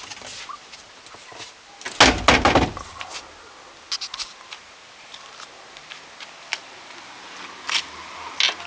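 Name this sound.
car tailgate motor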